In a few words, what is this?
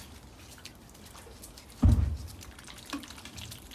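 dripping water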